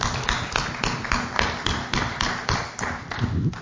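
Applause for a person just introduced: one person clapping close to the microphone at about four claps a second, over lighter clapping from a small audience. The clapping stops a little under three seconds in and the hiss fades soon after.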